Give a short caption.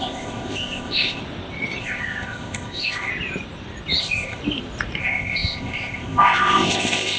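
Small birds chirping and calling in the trees: many short chirps.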